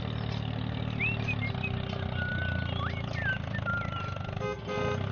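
Tractor engine running steadily with a low hum, with a few short whistling chirps over it and a horn tooting twice about four and a half seconds in.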